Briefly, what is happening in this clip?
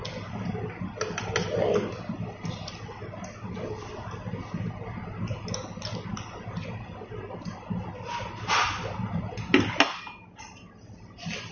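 Chopsticks and ceramic bowls and plates clicking and clinking as people eat, over a low room murmur, with a few louder knocks late on.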